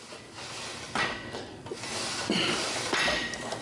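Plate-loaded low-row pulley on a steel power rack worked through a seated row. The weight carriage, plates and chain give two metallic clanks with a short ring, about a second in and near the end, with a scraping rattle between them.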